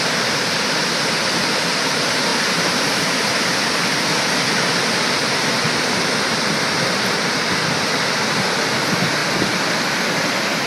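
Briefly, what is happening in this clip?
Niagara's Horseshoe Falls, heard from the brink: a huge volume of water pouring over the edge and crashing into the gorge, a steady, unbroken rushing noise.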